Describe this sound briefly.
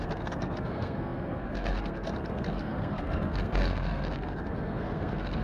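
Steady wind buffeting the microphone and rolling noise from a bicycle in motion, with scattered light knocks and rattles.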